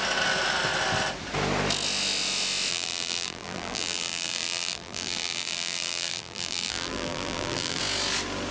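An 8-inch bench grinder's motor runs with a steady hum while a short metal bar is pressed against the spinning wheel in repeated passes. Each pass gives a hissing grind lasting about a second, with brief dips between passes.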